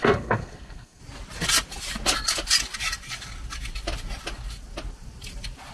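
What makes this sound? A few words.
hammer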